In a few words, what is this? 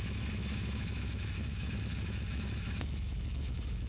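truck engine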